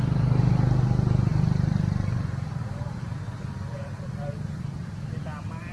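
A low engine-like hum, loudest over the first two seconds and then fading away, as of a motor vehicle passing. Faint higher calls come in near the end.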